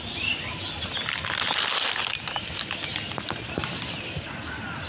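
An old plastic bag crinkling and crackling as it is handled, loudest in a burst about one to two seconds in, with faint bird chirps in the background.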